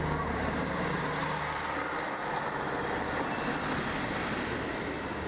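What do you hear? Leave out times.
Train running past close by a station platform, with a steady engine rumble and rolling wheel noise.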